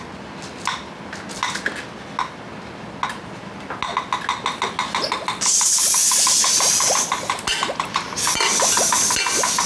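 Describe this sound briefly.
Improvised percussion made from household objects: scattered taps and clicks.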